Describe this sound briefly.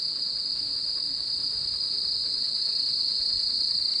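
Insects in forest keeping up a steady, high-pitched drone. Over it come scattered sharp crackles and snaps of dry leaves and twigs underfoot.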